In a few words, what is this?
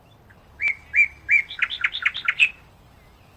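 bird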